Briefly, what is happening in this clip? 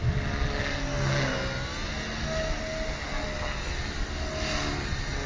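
Align T-Rex 250 electric RC helicopter in flight.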